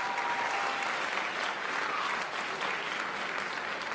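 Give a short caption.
Audience applauding.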